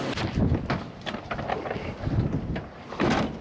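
A few light knocks and clatter, then one loud single thump a bit over three seconds in, a van door being shut.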